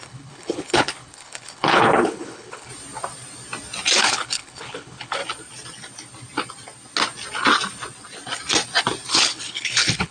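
Cardboard blaster box of hockey cards being opened by hand: short bursts of tearing and crinkling card with small clicks of flaps, loudest a little under two seconds in.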